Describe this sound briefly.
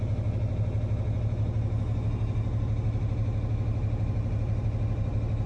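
Tractor diesel engine running steadily, heard from inside the cab.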